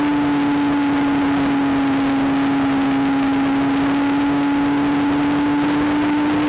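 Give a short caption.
Motor of a radio-controlled Me 163 model plane in flight, heard from a camera mounted on the airframe. It holds a loud, steady hum whose pitch wavers only slightly, over a rush of wind noise.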